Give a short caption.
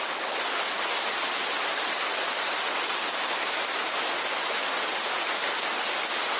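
Constant rain falling on pavement, an even, steady hiss with no let-up and no single drops standing out.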